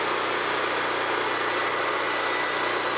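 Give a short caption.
Gas engine of a Norwood portable bandsaw mill running steadily under load as the band blade is pushed through a squared cedar log.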